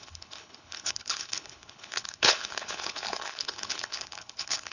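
Wrapper of a 1991 Impel DC Cosmic Cards trading-card pack crinkling and tearing as the pack is opened, in short irregular crackles, with a louder burst about two and a half seconds in.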